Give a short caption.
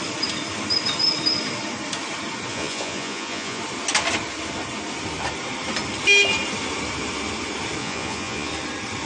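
Batata vadas deep-frying in a large iron kadhai of hot oil, a steady sizzle, over street traffic with a car horn.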